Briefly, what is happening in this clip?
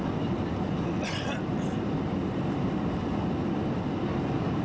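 Boeing 737-800 cabin noise heard from a window seat during the climb after takeoff: a steady low rumble and rush from the CFM56-7B engines at climb thrust and air streaming past the fuselage.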